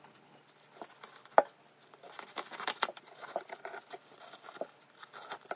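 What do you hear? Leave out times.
Knife cutting a fillet from a raw whole fish.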